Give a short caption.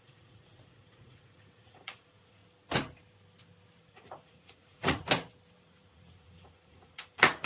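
Laundry being shaken out and hung on a metal clothes drying rack: about nine sharp snaps, several in quick pairs.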